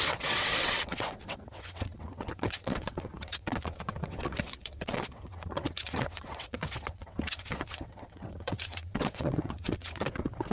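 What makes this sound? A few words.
sanding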